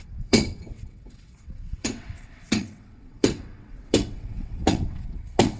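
Hammer blows struck at a steady pace, about one every 0.7 s, each with a short ring.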